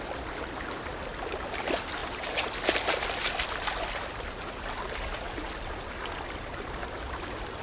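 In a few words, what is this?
water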